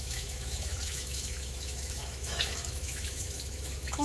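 Kitchen sink faucet running steadily, its stream pouring onto a wet puppy being rinsed in the sink.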